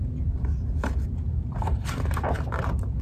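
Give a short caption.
Paper rustling and crinkling with many small clicks and taps: the pages of a picture book being handled and turned.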